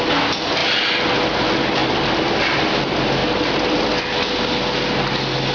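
Automatic powder bag-packing line running: belt conveyor and bagging machinery making a steady mechanical din with a constant hum, and a few sharp clanks, one about half a second in and another about four seconds in.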